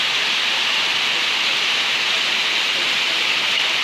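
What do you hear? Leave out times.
Waterfall rushing steadily, an even hiss of falling water.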